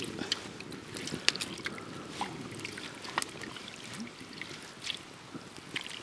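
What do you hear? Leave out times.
Rice noodles being stirred with chopsticks in an aluminium pot of boiling water over a wood fire: a steady low bubbling with scattered sharp clicks and taps.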